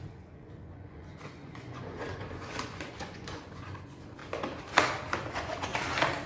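Cardboard box and plastic packaging being handled and rustled as a charger is pulled out of its box, with scattered clicks and taps. The handling is busiest about five seconds in, and there is a thump near the end.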